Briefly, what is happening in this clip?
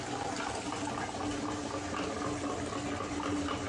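Electric meat grinder running steadily with a constant motor hum while it grinds jelly.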